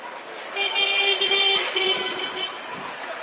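A vehicle horn sounds once, a steady note lasting about a second and a half, over the low noise of street traffic.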